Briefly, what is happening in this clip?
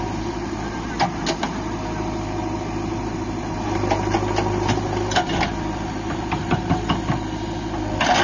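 JCB 3DX backhoe loader's diesel engine running steadily while the rear backhoe digs soil.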